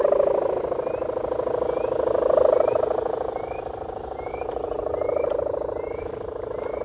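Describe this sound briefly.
A kite's bow hummer (sendaran) strung with gift-wrap ribbon, humming in the wind as the kite climbs. It makes a loud buzzing drone with a rapid flutter.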